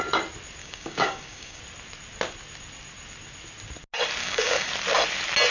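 Crumbled fish roe frying in oil in a kadai on a low flame: a steady soft sizzle with a few sharp pops, the 'chitta chitta' crackle of the roe browning.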